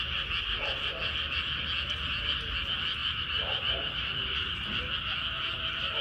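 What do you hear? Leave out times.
A dense chorus of frogs calling at night, a steady unbroken trilling mass.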